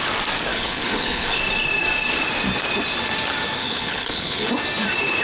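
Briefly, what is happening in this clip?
Steady high-pitched insect drone over the scattered snaps and rustles of leafy greens being handled and trimmed.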